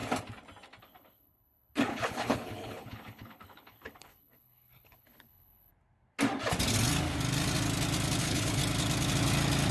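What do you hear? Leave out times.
Cub Cadet LT1 riding mower engine started with its newly fitted electric starter.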